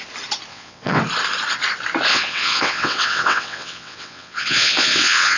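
A metal aerosol can of brake cleaner is set down on the bench with a clunk about a second in. Then a rag rubs and scuffs over the motorcycle's rear hub and brake drum, wiping off dust and rust, with a harder, denser spell of rubbing near the end.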